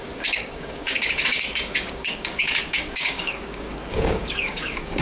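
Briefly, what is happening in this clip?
Caged budgerigars chirping and chattering in quick, scattered bursts of high notes.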